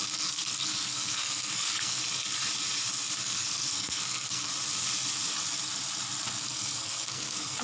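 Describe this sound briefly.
Julienned carrots and meat sizzling in hot oil in a wok, stirred and turned with a metal spatula, with a couple of light clicks of the spatula against the pan.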